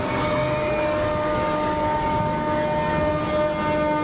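Several horns or whistles held together as long, steady, overlapping tones, sounding as a new ship is launched, over a dense noisy wash.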